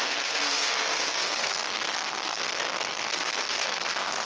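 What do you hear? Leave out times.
Jet engine of a jet-powered Smart car running, a loud, steady rushing noise.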